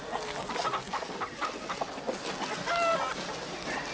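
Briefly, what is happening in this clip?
Domestic hens clucking busily while being fed, many short calls throughout.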